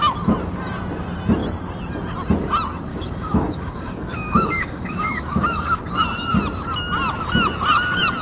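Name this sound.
goose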